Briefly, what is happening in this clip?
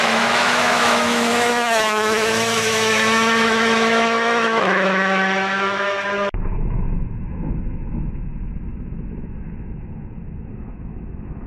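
Rally cars' turbocharged four-cylinder engines at full throttle on snow stages, the engine note stepping in pitch with gear changes as each car approaches and passes.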